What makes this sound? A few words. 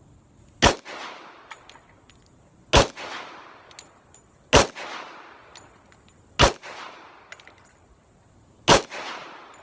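pistol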